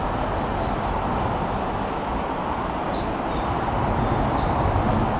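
Steady rushing of the river's running water, with a small songbird singing short, high phrases and quick trills over it from about half a second in.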